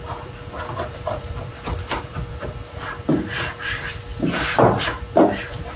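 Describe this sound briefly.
Hand squeegee rubbing and scraping over textured carbon-fibre vinyl as it is pressed down dry onto a motorcycle's plastic knee panel.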